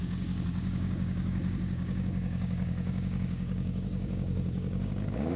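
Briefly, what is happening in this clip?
1973 Honda CB500 Four's air-cooled inline-four engine idling through a Delkevic 4-into-1 exhaust.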